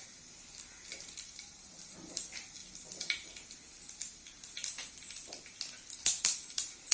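Hot oil in a frying pan crackling faintly with scattered pops as chana dal and dried red chillies fry in a tempering. The pops come thicker near the end.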